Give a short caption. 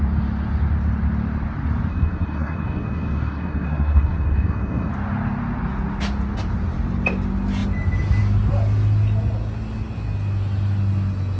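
Low, steady rumble of a running engine.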